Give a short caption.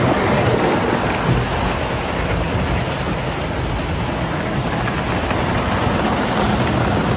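Several toy trains running on a model-railroad layout: a steady rushing clatter of metal wheels rolling on metal track with motor hum.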